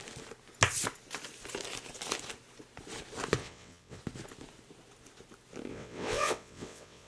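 Project bag and stitching fabric being handled: rustling and crinkling, with a few sharp clicks and knocks, the loudest about half a second in and about three and a half seconds in.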